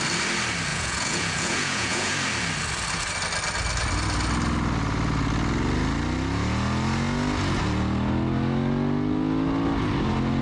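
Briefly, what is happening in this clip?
Ducati 916's 916 cc 90° L-twin engine running unevenly at low revs.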